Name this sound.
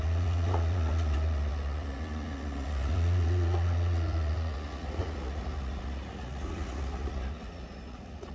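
dump truck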